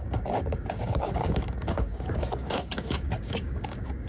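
A small cardboard box with a clear plastic window being handled and opened by hand close to the microphone: a run of irregular taps, clicks and scrapes from the card and plastic.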